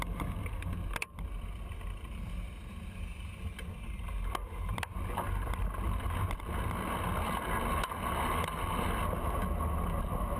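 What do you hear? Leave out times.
Steady wind and road rumble on a bicycle-mounted camera riding through city traffic, with a few sharp knocks from the bike and mount.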